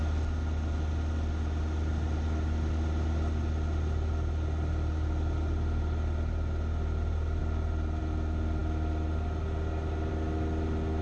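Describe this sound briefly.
Cessna 172's piston engine and propeller heard from inside the cabin.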